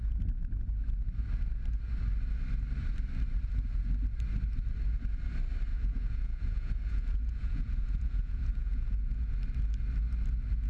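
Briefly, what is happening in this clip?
Jeep Patriot driving along a rough dirt and gravel trail: a steady low rumble of tyres and running gear, with wind on the microphone.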